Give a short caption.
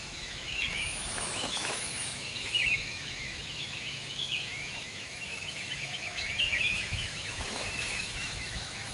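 Many small forest birds chirping and calling in a faint dawn chorus.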